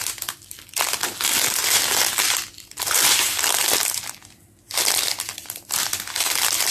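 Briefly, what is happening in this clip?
Clear plastic packaging of diamond-painting drill packets crinkling as it is handled and flexed, in several bursts of crackle with short pauses between.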